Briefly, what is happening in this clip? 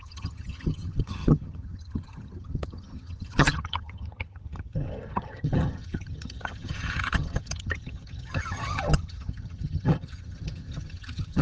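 Seawater sloshing and gurgling against a camera at the surface, with irregular splashes.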